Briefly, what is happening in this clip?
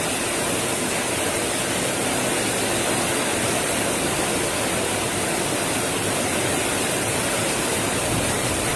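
Heavy rain pouring steadily onto wet, puddled ground, a loud even hiss that holds level throughout.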